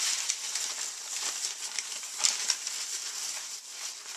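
Brown packing paper crinkling and rustling as a pig roots through it with its snout, with irregular small crackles and one sharper crackle a little past halfway.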